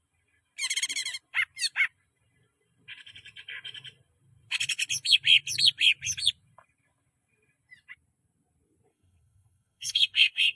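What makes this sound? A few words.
leafbird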